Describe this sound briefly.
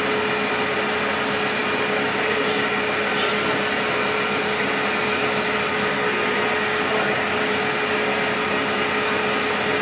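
Vertical milling machine running steadily with a constant hum while a small drill is fed into a steel flange to drill a bolt-pattern hole.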